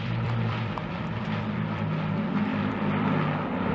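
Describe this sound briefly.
Two Avro Lancaster bombers flying overhead in formation, their four-engined Rolls-Royce Merlin piston drone steady and loud as they pass and draw away.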